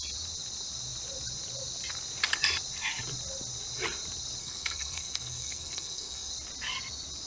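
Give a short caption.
A steady, high-pitched chorus of night insects, with a few sharp clicks of a fork scraping and tapping a metal pot while eating.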